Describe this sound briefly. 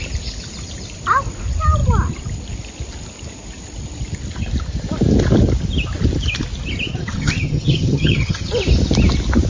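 Shallow creek water splashing and sloshing around a wading toddler's feet.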